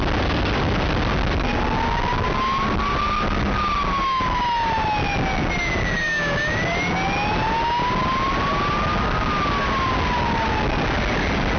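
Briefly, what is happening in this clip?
Police motorcycle accelerating hard.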